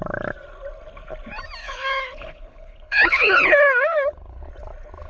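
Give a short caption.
Killer whales (orcas) calling underwater.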